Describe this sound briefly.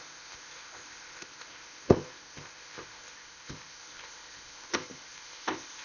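Wooden spoon stirring sautéed spinach and mushrooms in a stainless steel pan, knocking and scraping against the pan about a dozen times at an irregular pace.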